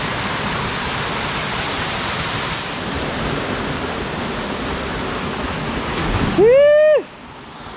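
Steady rush of the Blue Basin waterfall's falling water. About six seconds in, a short, very loud rising cry with a clear pitch cuts across it.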